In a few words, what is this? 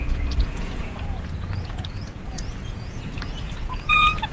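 monkey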